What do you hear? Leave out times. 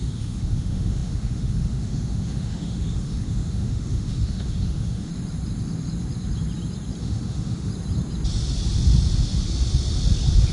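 Steady outdoor ambience.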